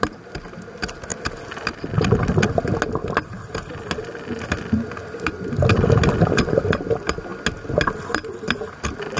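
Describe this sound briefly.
Scuba diver breathing through a regulator underwater.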